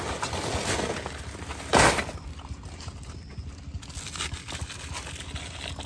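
Plastic bags and wrapping crinkling and rustling while charcoal is handled on river stones, with one short loud clatter about one and a half seconds in.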